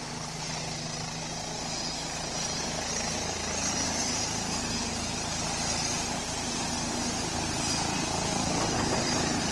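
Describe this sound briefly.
Helicopter approaching and coming in to a low hover to land: steady turbine and rotor sound growing louder as it draws near.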